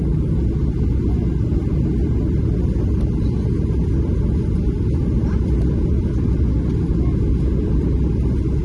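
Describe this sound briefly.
Steady low rumble of engine and airflow noise inside the cabin of a Boeing 737-700 on approach, heard from a window seat.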